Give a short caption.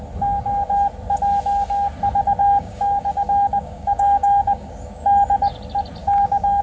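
Morse code (CW) signal received through the speaker of a Xiegu X6100 HF transceiver: a single steady-pitched beep keyed on and off in dots and dashes over a steady hiss of band noise.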